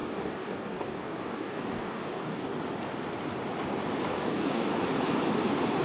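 Ocean surf washing onto the shore, a steady rushing noise that grows a little louder near the end.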